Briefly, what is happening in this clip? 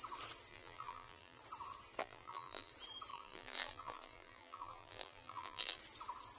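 Steady, shrill insect chorus, cricket-like, running on without a break.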